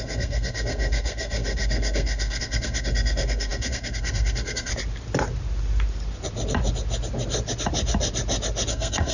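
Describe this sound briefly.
Coloured pencil rubbing on sketchbook paper in quick back-and-forth colouring strokes, broken by a few short pauses. A handful of light, sharp clicks stand out.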